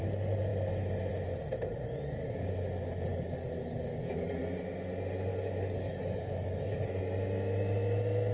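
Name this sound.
motorcycle engine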